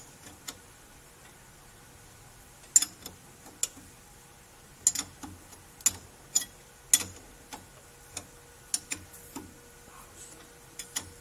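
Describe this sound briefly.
Combination wrench turning the nut on a truck's ball joint stud: irregular sharp metallic clicks as the wrench is swung and reset on the nut, some much louder than others.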